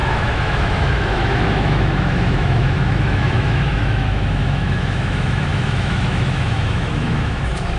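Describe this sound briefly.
Diesel engine of a MAN Lion's City GL articulated city bus running, heard from outside the bus as a steady low rumble that shifts slightly in pitch.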